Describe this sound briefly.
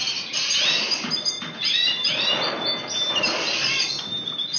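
A flock of caged male canaries singing together: rapid overlapping trills, chirps and warbles.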